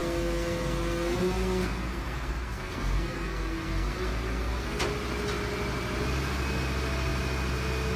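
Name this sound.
garbage truck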